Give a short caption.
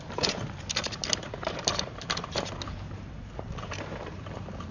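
Wheels of a pet cart carrying a dog rolling over street pavement with a low rumble.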